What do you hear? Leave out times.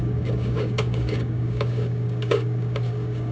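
Cloth rag rubbing and dabbing on a plastic stormtrooper armor piece to work in dirt-coloured weathering paint. Irregular small clicks and taps come from the plastic being handled.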